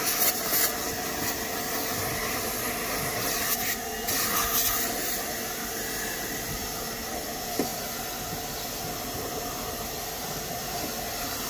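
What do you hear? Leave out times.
Canister vacuum cleaner running steadily, its hose nozzle sucking up pet hair from the carpet under a car's rear seat.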